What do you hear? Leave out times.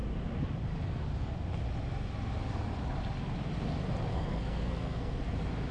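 Motorcycle engine running steadily under way, with road noise.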